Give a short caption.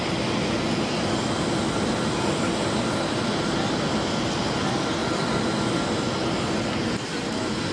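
Steady engine and airflow noise heard inside the cabin of a Boeing 737-300 on its landing approach, from its CFM56-3 turbofans.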